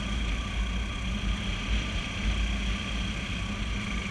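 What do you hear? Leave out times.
Motorcycle running along a street.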